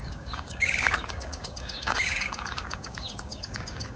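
A small bird chirping, three short calls about a second apart, over a low outdoor rumble.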